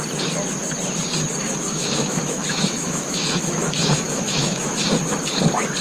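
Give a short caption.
Insects chirping.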